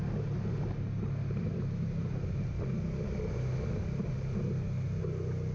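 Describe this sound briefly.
Suzuki SV650S's V-twin engine running steadily under way, with wind noise.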